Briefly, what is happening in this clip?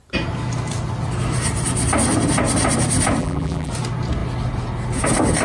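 A sponge scrubbing the metal tray of a toaster oven.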